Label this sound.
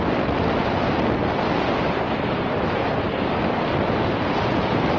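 wind noise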